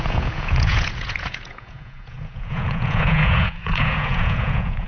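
Small sea waves breaking and washing over a camera at the waterline: water sloshing and rushing, with surges about a second in and again around three seconds in.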